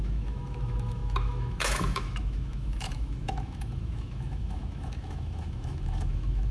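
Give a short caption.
Scattered small metallic clicks and taps from hands and tools working on an Odo 58 clock movement in its wooden stand.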